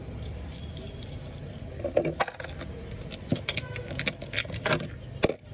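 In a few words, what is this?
clutch parts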